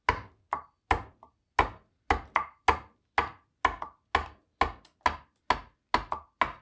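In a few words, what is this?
adze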